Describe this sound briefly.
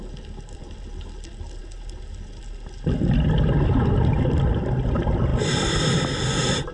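Underwater rushing and gurgling of water around a spearfishing camera.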